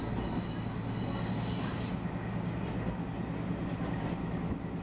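Train running along the track, heard from inside the car: a steady low rumble and hum of the running gear, with the wheels squealing briefly on a curve about half a second in, dying away after about two seconds.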